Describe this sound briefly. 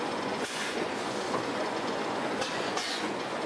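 Automatic carton packaging line running: powered roller and pallet conveyors give a steady mechanical rattle, with frequent sharp clicks and knocks scattered through it.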